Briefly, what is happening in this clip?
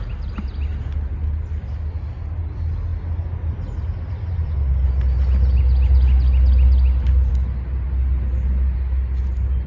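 Outdoor backyard ambience.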